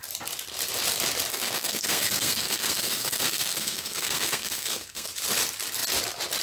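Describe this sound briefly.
Clear plastic bag crinkling and rustling as an item is slid back into it.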